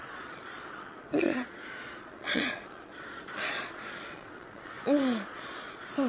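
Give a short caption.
Crows cawing.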